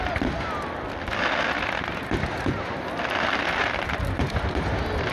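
Aerial fireworks bursting: several sharp bangs at irregular intervals, over a steady background hiss and the voices of a crowd.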